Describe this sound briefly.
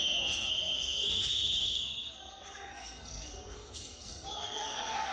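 Voices of players and coaches talking and calling out in a large echoing gymnasium, with basketball bounces on the hardwood floor.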